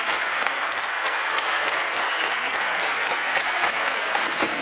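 Steady applause: many hands clapping, with sharp individual claps standing out.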